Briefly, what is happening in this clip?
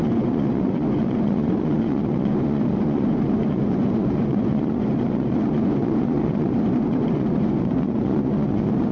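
Cabin noise of a Boeing 737-800's CFM56-7B jet engines heard from a seat over the wing, a steady even din as the airliner taxis onto the runway.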